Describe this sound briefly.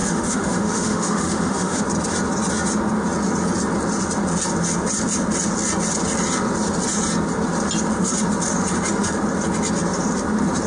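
120-grit emery cloth rubbed in quick, repeated strokes over the gasket face of a Chinese diesel heater's heat exchanger casting, scrubbing off leftover gasket material, over a steady background hum.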